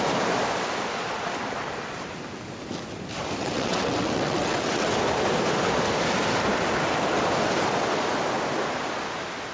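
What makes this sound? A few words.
rushing noise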